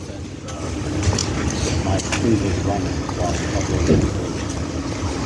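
A parked police cruiser's engine idling, a steady low rumble that grows louder about half a second in, with wind noise on the microphone.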